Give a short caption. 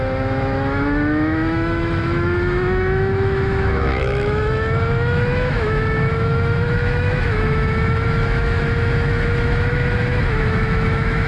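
2012 Kawasaki ZX-6R's 599 cc inline-four, through an M4 Tech 1 exhaust, heard from the rider's seat.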